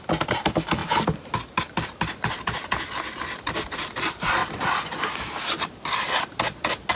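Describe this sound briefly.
Brown wax being rubbed onto the edges of a wooden shingle, a run of quick, uneven scrubbing strokes against the wood.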